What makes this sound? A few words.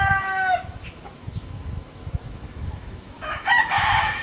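rooster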